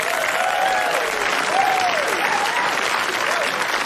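Studio audience applauding, a steady dense clapping, with a few cheering voices rising and falling over it.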